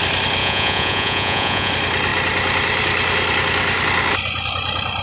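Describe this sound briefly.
Fiat Ghazi tractor's diesel engine idling steadily with an even low pulse.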